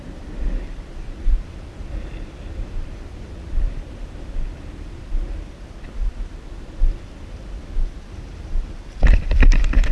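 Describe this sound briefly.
Footfalls and brushing through dry prairie grass picked up by a body-worn camera, with wind on the microphone.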